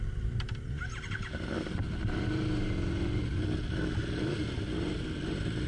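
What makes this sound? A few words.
motorcycle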